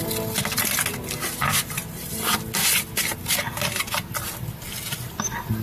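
A deck of fortune-telling cards being shuffled and handled: irregular soft slaps and clicks of the cards, a few sharper ones standing out.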